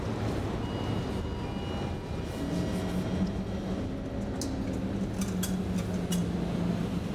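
A passenger lift arriving and its glass sliding doors opening: a steady low hum from about two and a half seconds in, and a few sharp clicks near the end, over the steady low rumble of a metro station.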